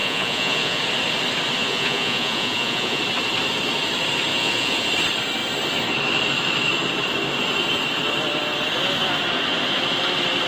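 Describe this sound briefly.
Large belt-driven band sawmill running continuously and cutting logs fed on a carriage: steady loud machinery noise with a constant high whine from the blade, over the clatter of the drive and the old engine that powers it.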